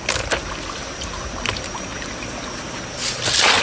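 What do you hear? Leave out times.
Shallow river water splashing and trickling as woven bamboo baskets are dipped in and lifted out, the water pouring and draining back through the weave.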